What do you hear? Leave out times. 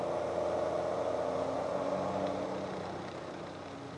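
Tractor engine working hard while its front-mounted rotary snow blower churns and throws snow, a steady mechanical drone with a rushing haze.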